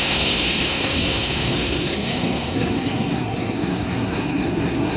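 Loud hiss of compressed air let out from a standing Milan Metro Line 2 train of the old traditional stock, dying away over the first three seconds and leaving a low steady rumble.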